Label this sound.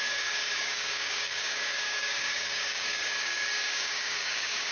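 motor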